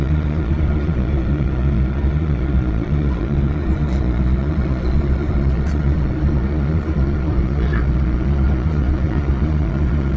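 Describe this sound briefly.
Canal tour boat's motor running steadily: an even, low drone with a constant hum.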